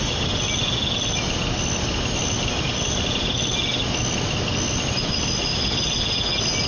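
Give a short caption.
Night insects chirping in steady, regular high-pitched pulses.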